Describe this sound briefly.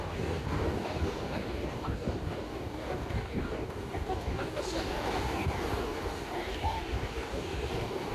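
Small waves breaking and washing up on a sandy beach, under a steady babble of many beachgoers' voices and children's shouts from the water.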